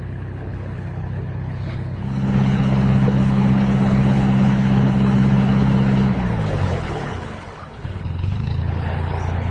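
Narrowboat's diesel engine running, revving up about two seconds in, then winding back down after about six seconds and settling into a steady run again.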